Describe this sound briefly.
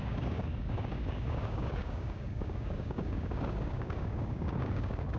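Wind buffeting the microphone of a camera mounted on a BMW R1250GS Adventure motorcycle under way.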